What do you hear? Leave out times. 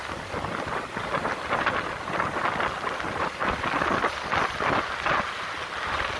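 Wind rushing over the microphone of a moving vehicle.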